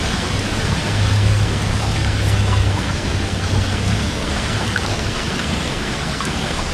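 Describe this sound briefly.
Shallow babbling brook running over a stony bed: a steady rush of water with small splashes and gurgles.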